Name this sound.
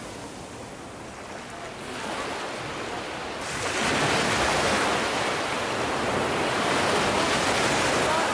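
ocean waves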